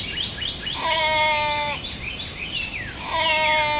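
A sheep bleating twice, each bleat about a second long, with short rising bird chirps repeating in the background.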